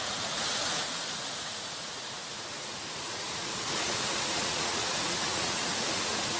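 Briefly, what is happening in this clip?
Rushing water of river rapids by a waterfall: a steady, full rush of noise.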